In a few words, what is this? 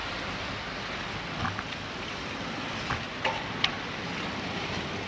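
bicycle freehub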